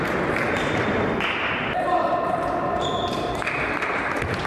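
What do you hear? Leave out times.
Table tennis rallies in a large hall: the plastic ball clicks off bats and table again and again, over a steady background of voices and play from nearby tables.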